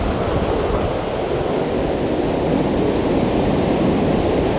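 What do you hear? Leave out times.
Ocean surf breaking and churning against rocks, a continuous loud rush, with wind buffeting the microphone.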